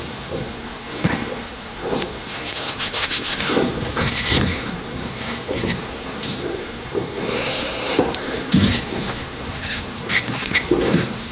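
A small wooden part being handled and pressed against a model ship's wooden hull by hand: irregular light scratching, rubbing and small clicks.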